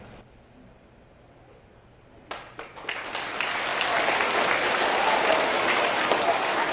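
Audience applauding: a few scattered claps about two and a half seconds in, swelling within a second into full, steady applause.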